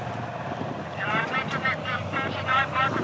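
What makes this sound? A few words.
motorcycle engine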